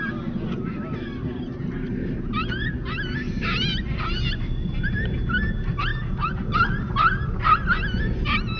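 A puppy yelping in a rapid series of short, high squeals as a hamadryas baboon grabs and carries it off.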